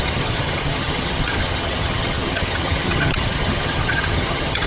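Ice axe picks striking glacier ice: a few faint, sharp ticks at uneven intervals, the strongest a little past the middle, over a low rumble.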